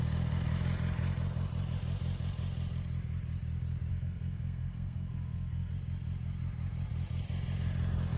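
BMW S1000RR's inline-four engine idling steadily.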